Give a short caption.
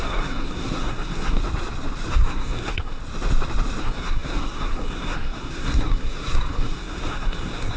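Wind buffeting an action camera's microphone and water hissing and slapping as a kneeboard is towed fast through a boat's wake.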